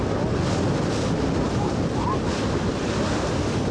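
Steady, loud wind buffeting the microphone over the rush and splash of sea water at sea.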